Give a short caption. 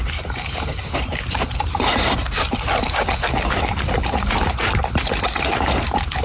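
A dog eating from a plastic plate: faint, irregular chewing and crunching with scattered short clicks, no steady rhythm.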